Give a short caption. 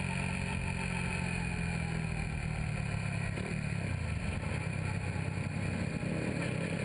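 Suzuki Raider 150 motorcycle's single-cylinder engine running while riding, with steady wind rush over the microphone.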